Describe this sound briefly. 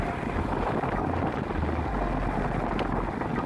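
A van driving along, its engine and tyre noise mixed with wind buffeting a microphone held out of the open side window.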